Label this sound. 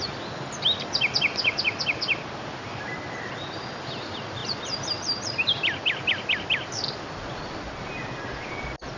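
songbird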